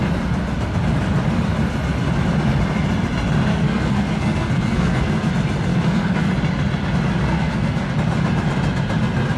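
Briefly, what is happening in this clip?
Long container freight train rolling past: a steady rumble and clatter of the wagons' wheels on the rails.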